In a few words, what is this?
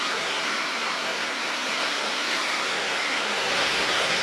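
thunderstorm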